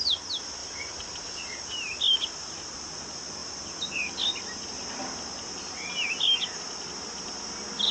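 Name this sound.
birds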